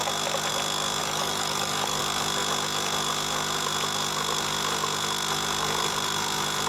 coffee machine at AEG, Muggenhof/Nuremberg
coffee machine at AEG